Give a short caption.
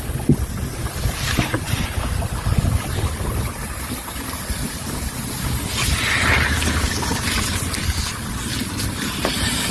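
A garden hose spray nozzle hissing steadily as it sprays water over rough fire opal and dirt in a wooden screen box, washing the mud off the stones.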